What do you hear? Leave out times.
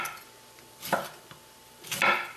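A large kitchen knife chopping down through a baked pistachio cookie log onto a wooden cutting board.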